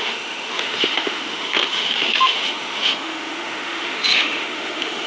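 Steady high chirring of insects, with a scatter of short sharp clicks and taps over it.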